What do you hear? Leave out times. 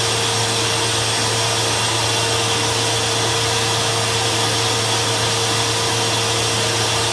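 Eureka Lightspeed 4700 upright vacuum cleaner running with its filter removed, a loud, steady motor whine over a low hum.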